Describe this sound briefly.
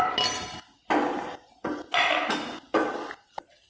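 A metal spoon scraping and clinking against a plate and the pan, and a wooden spatula stirring thick chilli paste in a non-stick pan. The sounds come in short bursts with brief silent gaps between them.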